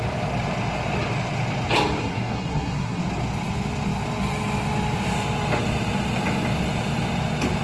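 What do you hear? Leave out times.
Heavy diesel engines of a hydraulic excavator and a six-wheel dump truck running steadily, with occasional sharp knocks as soil and stones are loaded into the truck's steel bed.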